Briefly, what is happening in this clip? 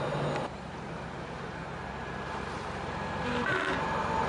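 A train sounds its horn, and the horn's pitch drops as the train draws level.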